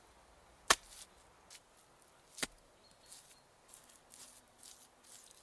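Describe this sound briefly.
A few sharp, short clicks and snaps, about five in all, from hands working damp clay and thin wooden sticks, over a faint outdoor background.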